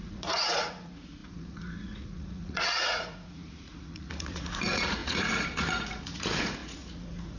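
A spoon scraping chocolate ganache out of a saucepan twice, then a busy run of clicks and scrapes as the ganache is spread over the dessert in plastic pots.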